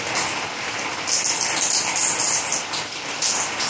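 Steady rain falling on wet pavement and rooftops: a continuous hiss of drops that swells and fades unevenly.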